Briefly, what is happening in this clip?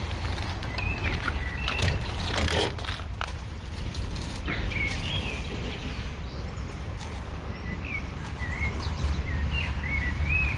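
Small birds chirping now and then, short rising-and-falling chirps, over a steady background hiss.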